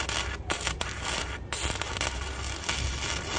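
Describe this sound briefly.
Flux-core wire-feed welding arc crackling steadily as a bead is laid on a steel frame joint.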